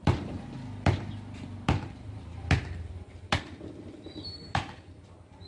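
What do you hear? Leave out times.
Butcher's cleaver chopping through beef into a wooden stump block.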